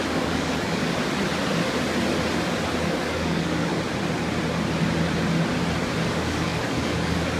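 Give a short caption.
Many water-restoration air movers, large fans and dehumidifiers running at once to dry out water-damaged walls: a loud, steady rush of air with a low hum underneath.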